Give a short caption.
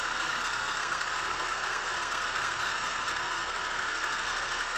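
Diesel engine of a Scania crane truck running steadily, powering the crane.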